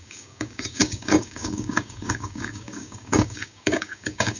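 A small screwdriver turning a screw into the plastic frame of a welding helmet's auto-darkening unit, with light scratching and handling noise and several sharp clicks and knocks as parts and tools are handled on the workbench.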